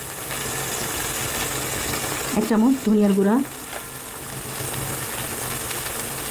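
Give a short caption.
Masala gravy frying in oil in a cooking pot, a steady sizzling hiss of hard bubbling.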